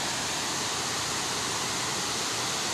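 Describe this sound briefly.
River water pouring over a low concrete weir: a steady, even rush of falling water.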